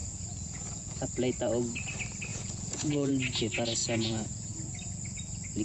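Steady high-pitched chirring of crickets and other insects in a rice field, with brief stretches of a man's voice about one and two and a half seconds in.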